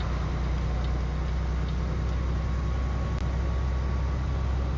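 Semi truck's diesel engine running steadily at cruise, heard from inside the cab as a constant low drone mixed with road noise.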